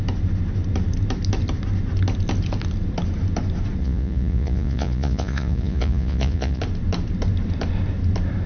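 Pen stylus tapping and scratching on a tablet screen while handwriting, an irregular run of quick clicks over a steady low hum.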